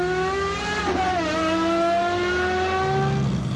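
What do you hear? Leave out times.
Sports car engines at high revs. One accelerates hard.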